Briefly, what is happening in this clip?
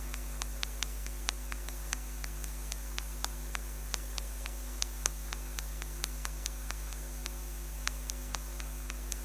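Fingernails tapping out a text on the touchscreen of an older LG phone.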